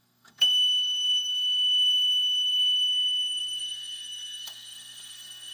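Built-in buzzer of a Mircom FA-204E fire alarm control panel sounding one steady, high-pitched continuous tone after the system reset, starting about half a second in and cutting off just before the end.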